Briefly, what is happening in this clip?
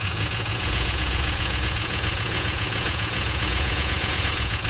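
6.0-litre LS V8 with a Sloppy Stage 2 camshaft idling steadily just after start-up, with a loud, even lifter tapping over the idle. The men working on it put the noise down to the lifters, which they think may not yet have pumped up.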